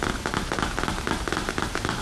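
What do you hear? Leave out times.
Long natural fingernails tapping and scratching on a black leather-look padded manicure hand rest.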